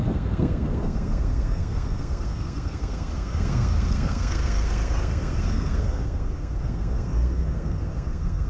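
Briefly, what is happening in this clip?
Motorcycle engine running as the bike rides along, with a heavy low rumble of wind on the bike-mounted camera's microphone.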